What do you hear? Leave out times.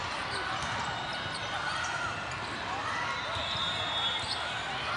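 Volleyball hall ambience: many voices talking and calling across a large echoing hall.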